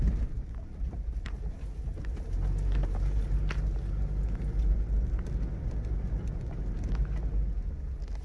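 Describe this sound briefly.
Mitsubishi Pajero V80 driving slowly over a rough dirt track, heard from inside the cabin: a steady low rumble from the engine and tyres, with scattered knocks and rattles as the body and suspension take the bumps.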